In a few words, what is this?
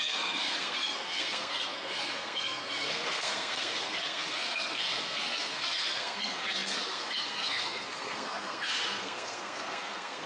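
animal calls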